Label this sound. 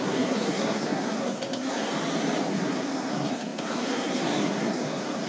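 rowing machine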